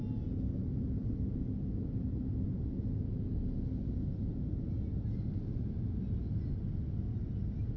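Airliner cabin noise on approach: a steady low rumble of the jet engines and airflow heard from inside the cabin.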